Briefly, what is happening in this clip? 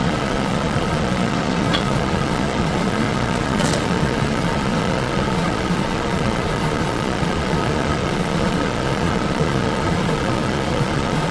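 Beef fat pieces simmering in water in a steaming wok, under a steady mechanical hum and rushing noise, with a few faint pops.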